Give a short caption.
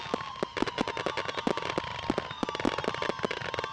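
Pyrotechnics crackling and popping in a dense, continuous stream of sharp cracks, growing busier in spells. A steady aircraft engine note runs underneath.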